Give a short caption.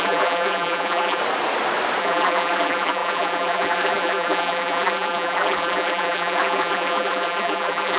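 Air-braked flywheels of several Concept2 indoor rowing machines whooshing together under hard rowing, merging into a loud, steady rushing noise.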